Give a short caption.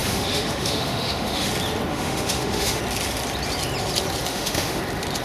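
Small songbirds, blue tits and great tits, giving short high chirps on and off over a steady low background rumble.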